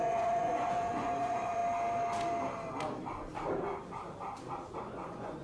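An O gauge model steam locomotive's sound system blowing one long, steady whistle of about three seconds. It is followed by a rhythmic chuffing of about three beats a second as the locomotive runs.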